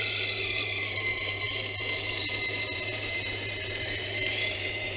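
Knife blade being ground on the turning wheel of a wet grinder: a steady high scraping hiss with a few high tones, over the low hum of the grinder's motor.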